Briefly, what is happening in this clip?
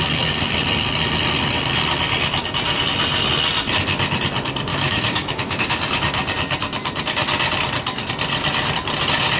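Turning chisel cutting into a spinning block of wood on a lathe.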